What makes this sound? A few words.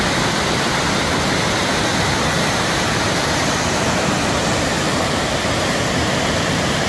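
waterfall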